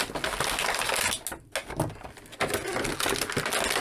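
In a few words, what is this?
plastic packaging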